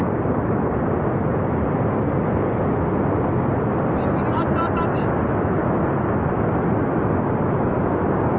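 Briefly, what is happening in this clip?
Steady, unbroken roar of a flash flood and debris flow tearing down a mountain gorge.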